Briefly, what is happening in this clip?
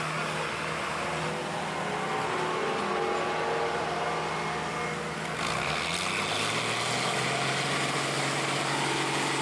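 Fendt 312 tractor's diesel engine running as the tractor drives past.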